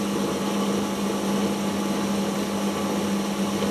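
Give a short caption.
Siemens IQ1430 front-loading washing machine in its 1400 rpm final spin, the drum and motor running at steady high speed with a constant hum and whine.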